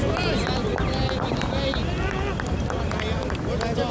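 Distant voices of players calling across an open cricket field over a low rumble, with a scattered string of sharp clicks, the loudest about one and a half seconds in.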